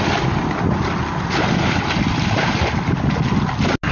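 Wind buffeting the microphone, over water splashing and sloshing as buckets are dipped into and emptied from a shallow muddy channel. The sound drops out for an instant about three and a half seconds in.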